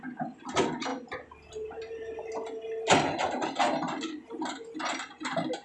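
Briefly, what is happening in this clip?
Tata Hitachi EX200 excavator bucket digging into stony soil and rubble.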